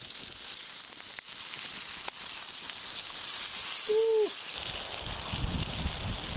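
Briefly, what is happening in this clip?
Ribeye steak sizzling in a cast-iron skillet over a campfire.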